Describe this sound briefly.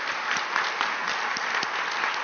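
Audience applauding.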